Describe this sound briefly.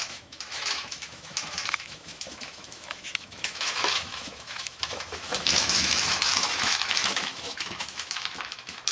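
Basenji puppies playing with a hard plastic wobble egg food toy on a vinyl floor. There are repeated knocks and scrapes as the toy is pushed and tips, the puppies' paws skitter, and the puppies whimper now and then.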